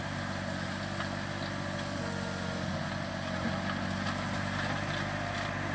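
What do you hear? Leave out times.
Green Climber LV600 remote-controlled tracked slope mower running steadily under load, its Kohler engine driving the flail mulching head as it shreds heavy brush.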